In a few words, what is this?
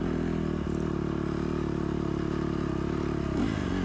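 motorcycle engine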